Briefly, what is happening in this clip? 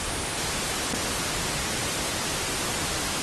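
Loud, steady static hiss: an even rush of noise, strongest in the upper range, that does not change at all.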